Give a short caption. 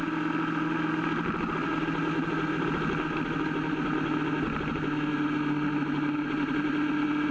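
Sport motorcycle engine running steadily at motorway cruising speed under a constant rush of wind noise.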